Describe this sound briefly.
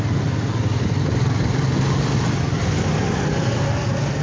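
Motorcycle engine running steadily under way.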